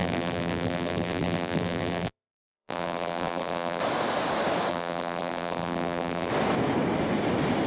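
Ocean surf breaking and washing up on a sandy beach, a steady rushing noise. The sound drops out completely for about half a second a little over two seconds in, then the surf carries on.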